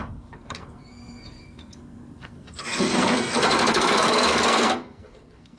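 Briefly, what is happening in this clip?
Milwaukee cordless impact driver with a socket running bolts out of a car's front-end sheet metal, in two bursts.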